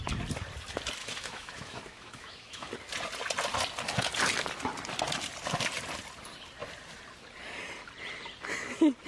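Golden retriever splashing and scrambling through a shallow, rocky creek: a busy patter of water splashes and paws knocking on wet stones, thickest in the middle. Two brief vocal sounds just after nine seconds, the first the loudest moment.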